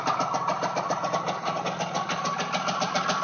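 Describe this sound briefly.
IZh Planeta Sport motorcycle's single-cylinder two-stroke engine idling steadily, its rapid exhaust pulses running on without a break.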